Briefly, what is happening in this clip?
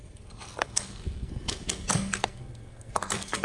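Car tyre rolling over and crushing plastic toys: several bouts of loud cracking, snapping and crunching plastic, over a steady low hum.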